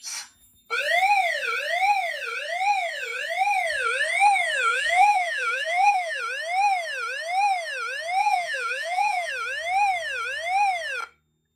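Agent release (suppression releasing) signal from a Wheelock E70 speaker strobe: a siren-like tone sweeping evenly up and down, about one and a half sweeps a second. It starts about a second in and cuts off abruptly near the end. It signals that the fire suppression releasing system has been activated.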